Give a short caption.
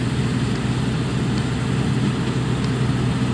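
Claas Lexion 760 combine harvester running under load while cutting barley: a steady engine drone mixed with the noise of the header and threshing machinery, growing slightly louder as it draws nearer.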